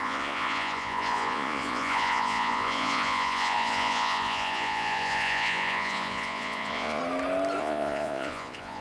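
Drift car's tyres squealing through a long sideways slide, with the engine revving up and down underneath. The pitch wavers throughout, climbs about six and a half to seven and a half seconds in, then drops away briefly near the end.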